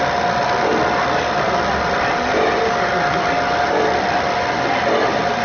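Model trains running on a layout: a steady rolling rumble of wheels on track, with short louder pulses about once a second.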